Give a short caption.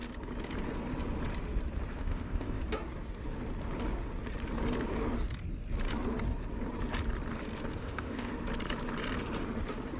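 Wind buffeting the action-camera microphone while an Orbea Rise electric mountain bike rolls fast down a dry dirt trail, tyres rumbling on the ground. Short knocks and rattles from the bike over bumps come throughout.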